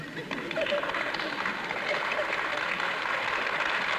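Audience applauding, with some voices among the clapping; it swells over the first second and then holds steady.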